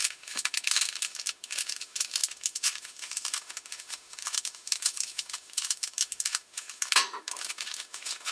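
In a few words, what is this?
wrapper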